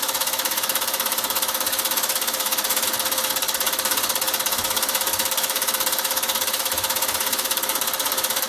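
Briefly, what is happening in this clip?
Cine film projector running: a steady mechanical whir with one constant tone in it, unchanging throughout.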